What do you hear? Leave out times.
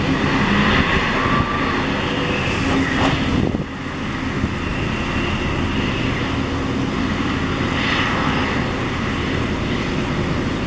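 Machinery of a Patterson gas drilling rig running with a steady low hum.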